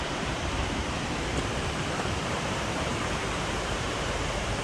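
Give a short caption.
Steady rush of a small waterfall cascading over rocks into a stream.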